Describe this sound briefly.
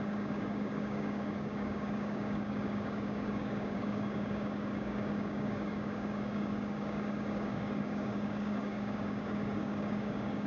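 Diesel engine of a fire service aerial ladder platform running steadily at raised revs to power the boom, with a constant droning hum.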